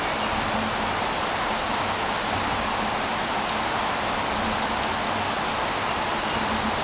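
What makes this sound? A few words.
insects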